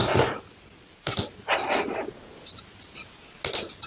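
Computer mouse clicking on a desk, three sharp clicks about a second or more apart, the later two each a quick double click, with soft rustling between them.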